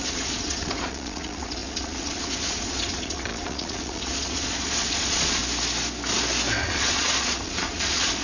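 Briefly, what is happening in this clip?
Battered porgy frying in hot oil in a skillet.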